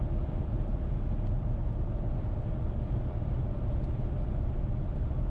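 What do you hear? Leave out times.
Steady road noise of a car cruising on the interstate: a low rumble of tyres and engine with a steady drone.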